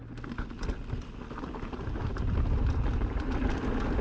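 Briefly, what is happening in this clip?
Mountain bike ridden down a rough trail: a steady rumble and clatter of tyres and bike over rocks and roots, with wind noise, full of small knocks.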